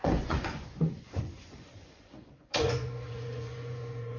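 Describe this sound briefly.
Knocks and handling thumps at an electric potter's wheel.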